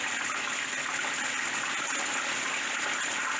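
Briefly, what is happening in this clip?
Battered whole porgy shallow-frying in a pan of hot oil: a steady, dense sizzle and crackle that grows slightly louder over the stretch.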